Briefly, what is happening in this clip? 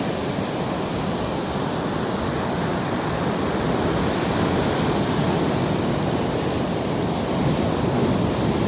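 Atlantic Ocean surf on a sandy beach: a steady rushing wash.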